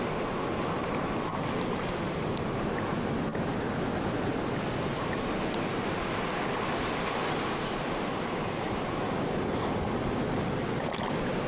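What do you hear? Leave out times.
Ocean waves washing steadily on the shore, with a few short, sharper sounds standing out now and then.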